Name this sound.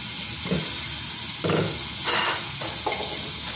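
frying food, onion peeling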